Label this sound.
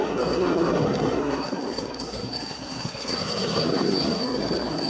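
surf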